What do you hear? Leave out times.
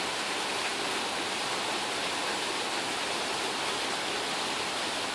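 Steady rain shower falling: an even, unbroken hiss of rain with no thunder.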